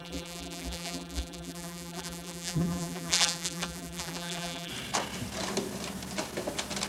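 A black ash basket rim being handled, bent and fitted to a basket top: scattered clicks and scrapes of the wood, with a thump about two and a half seconds in followed by a few sharp scraping strokes. A faint steady low hum runs underneath.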